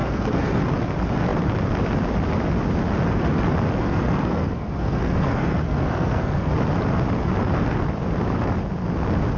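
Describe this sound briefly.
Loud, steady wind rush over the microphone of a camera mounted on a light plane's wingtip, through final approach, touchdown and rollout on a dirt airstrip, with a few brief dips in level late on as the plane slows.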